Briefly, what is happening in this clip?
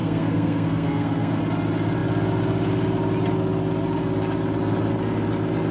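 Steady motor hum made of several even, unchanging low tones, running at a constant speed and loudness.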